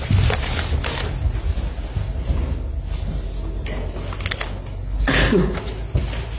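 Handling noise from a handheld microphone as it is lifted off its stand and carried: soft rustles and small knocks, with one sharp bump about five seconds in, followed by a brief falling squeak.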